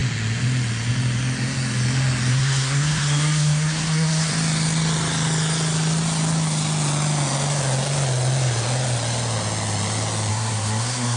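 John Deere 5010 pulling tractor's diesel engine running hard at full throttle under the load of the pulling sled. Its pitch drops a step early on, holds, and then sags lower near the end as the sled's weight bogs it down.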